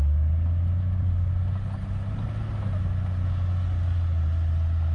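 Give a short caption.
Crawler bulldozer's diesel engine running steadily with a deep hum.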